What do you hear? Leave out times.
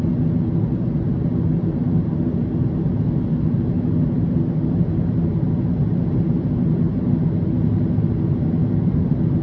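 Steady in-flight cabin drone of a Boeing 777-300ER: airflow and engine hum heard from a seat in the cabin.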